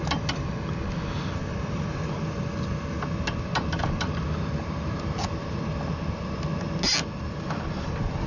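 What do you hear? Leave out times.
Hands fastening a cable tie around a wire bundle on a wall bracket: small clicks and handling knocks.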